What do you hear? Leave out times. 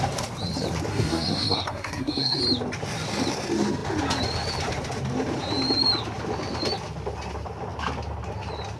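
Domestic pigeons cooing.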